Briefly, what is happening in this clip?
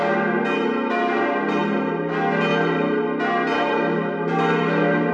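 Full peal of four steel church bells cast by the Böhler works in Kapfenberg, swinging together.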